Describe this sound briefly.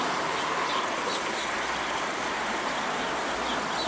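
Shoreline ambience: a steady rush of wind and water, with a faint low hum underneath and scattered faint short high chirps.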